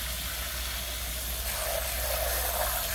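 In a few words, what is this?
hose spray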